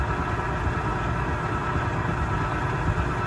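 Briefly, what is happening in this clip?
Electric stand mixer motor running, mixing a flour-and-water cookie dough.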